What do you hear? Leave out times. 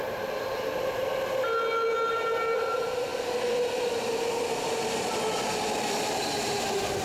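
BART train arriving through the subway tunnel and pulling into the platform.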